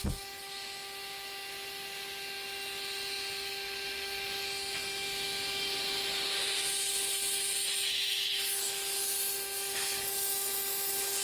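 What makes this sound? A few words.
CNC router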